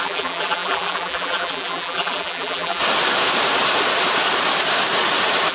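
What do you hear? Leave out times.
Rice combine harvester running steadily as it cuts the crop: a continuous even machine noise with a faint steady hum under it.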